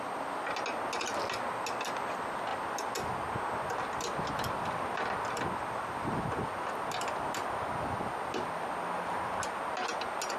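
Irregular small clicks and taps of metal hardware as a CB antenna's mirror-mount bracket is handled and fitted on a pickup's side mirror, over a faint steady hiss.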